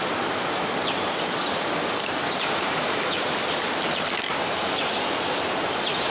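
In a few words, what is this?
ambient noise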